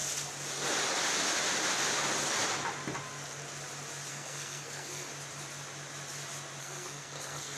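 Clear plastic packaging rustling and crinkling loudly for about two seconds as a selfie stick is pulled out of it, ending with a couple of small clicks, over a steady low hum.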